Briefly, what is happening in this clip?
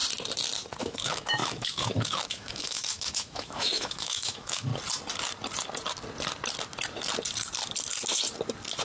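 Close-miked cracking and crunching of small chili-oil crabs: shells being snapped apart by hand, bitten and chewed. The sound is a dense, irregular run of crisp crackles and crunches.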